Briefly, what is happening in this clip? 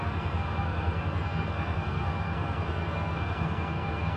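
Metal lathe running steadily under power, its motor and gearing giving a constant hum with a steady high whine.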